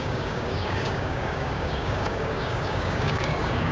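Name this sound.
ambience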